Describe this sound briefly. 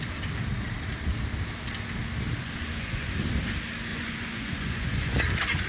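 Street ambience heard from a moving handheld camera: a low, uneven rumble of wind and handling on the microphone.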